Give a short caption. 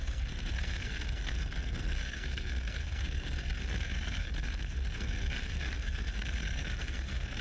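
Touring motorcycle cruising at highway speed: a steady rush of wind and road noise with the engine's drone, and heavy wind buffeting on the microphone.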